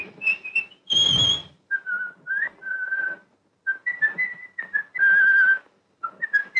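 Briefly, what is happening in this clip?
A man whistling a tune through pursed lips: clear notes that slide up and down in short phrases, with brief breaths between them.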